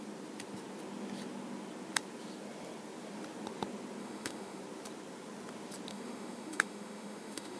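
Stiff slime being poked and pressed with fingers in a plastic tub: faint, with about half a dozen sharp little clicks scattered through it as the slime pops and snaps.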